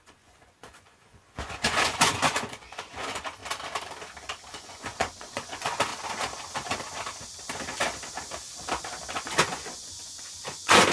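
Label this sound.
cassette case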